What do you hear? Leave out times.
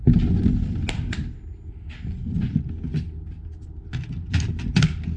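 Metallic clicks and clatter of an AR-15 rifle being handled on a wooden bench, a magazine going in and the rifle being readied, with a dozen or so sharp knocks spread irregularly through it.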